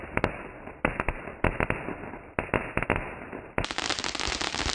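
Ground fountain firework spraying sparks: a steady hiss dotted with many sharp crackling pops.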